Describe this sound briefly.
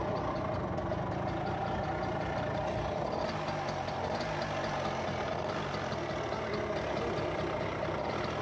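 An old, rusted Tomos moped's small two-stroke engine running steadily with a fast, even beat.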